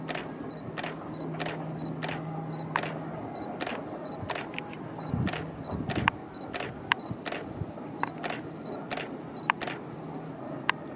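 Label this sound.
clicks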